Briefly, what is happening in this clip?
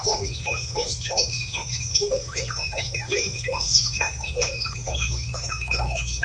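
Red-footed tortoise biting and chewing soft, wet fruit and lettuce: a run of irregular wet clicks and smacks, over a low steady hum.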